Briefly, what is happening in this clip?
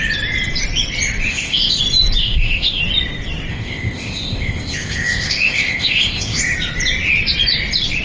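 Hot oil sizzling around vermicelli biscuits as they deep-fry in a pan: a quiet, dense, irregular crackle of many short high pops.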